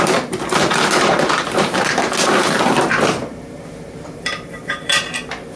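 Clear plastic bag crinkling and rustling as a macro focusing rail is pulled out of it, stopping about three seconds in. A few light clicks follow as the bare metal rail is handled.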